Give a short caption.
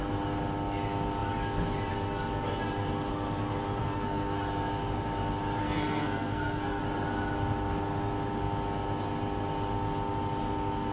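Steady mechanical hum with several fixed pitches over a low rumble, unchanging throughout.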